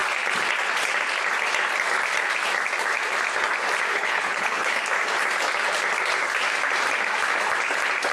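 Steady applause, many hands clapping together.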